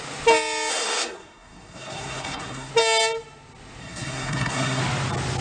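Two blasts of an Indian diesel locomotive's multi-tone horn, a longer one about half a second in and a shorter one about three seconds in. Then the loud rumble and rush of the Jan Shatabdi Express coaches passing close alongside the moving train.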